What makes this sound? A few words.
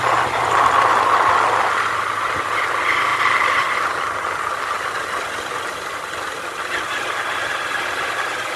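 motorcycle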